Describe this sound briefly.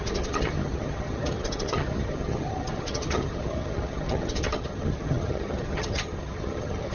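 Hand ratchet wrench clicking in short, irregular runs as a bolt on a truck's axle and suspension is turned, with scattered metal clinks of the tool.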